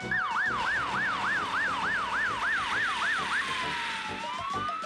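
Fire engine siren in a fast yelp, sweeping up and down about three times a second for some three seconds. It then switches to a slow wail that falls and rises again.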